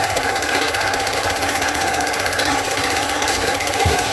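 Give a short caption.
Super 8 film projector running steadily: a constant mechanical whirr with a steady hum, broken by a few sharp clicks.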